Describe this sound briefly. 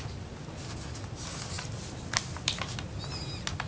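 Crayon scratching on paper in irregular, scratchy strokes, with sheets of paper rustling, over a steady low hum.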